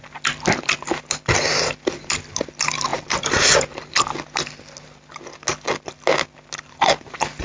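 Close-miked chewing of rice with spicy chicken and pork belly curry: irregular wet mouth clicks and short crunches, thinning out for a moment a little past the middle.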